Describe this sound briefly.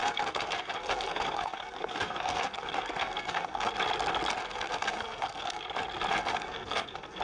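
Cargo bike rolling down a rough dirt forest trail, its frame and front cargo box rattling with frequent clicks and knocks over the bumps, over a steady mid-pitched hum.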